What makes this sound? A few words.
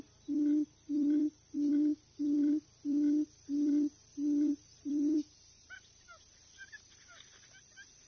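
buttonquail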